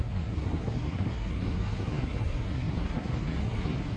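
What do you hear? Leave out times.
Steady low rushing rumble of wind on the microphone, even in level with no single events standing out.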